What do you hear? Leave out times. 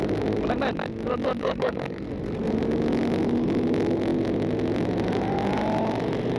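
Sport motorcycle engines accelerating hard: the pitch climbs and drops back several times as the bike shifts up through the gears, over steady road and wind rush.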